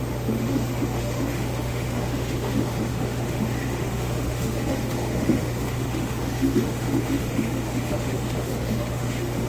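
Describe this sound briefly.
Aquarium water circulating: a steady trickling and bubbling of moving water over a constant low pump hum.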